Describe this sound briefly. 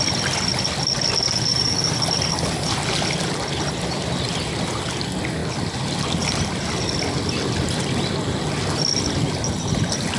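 Fast, muddy river water rushing and running steadily, with a faint high thin tone that comes and goes.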